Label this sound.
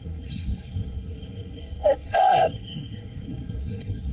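animal call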